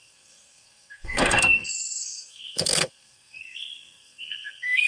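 Two short thuds a little over a second apart, then small birds chirping near the end.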